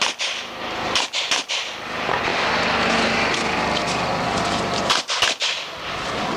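Pistol shots fired during a practical shooting stage. A shot comes right at the start and two close together about a second in, then a stretch of steady noise while the shooter moves. A quick pair of shots follows about five seconds in, and a fainter shot near the end.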